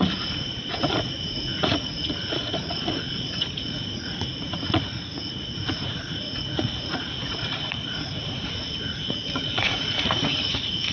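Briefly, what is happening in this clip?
Crickets chirring steadily, two constant high notes.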